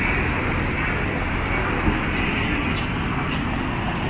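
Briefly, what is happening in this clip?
Steady road traffic noise of a busy city street, with faint voices of people in the background.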